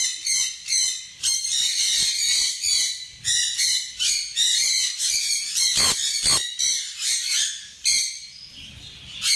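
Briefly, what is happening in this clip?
Sun conure calling over and over in quick, high, shrill chirps, with a couple of short pauses.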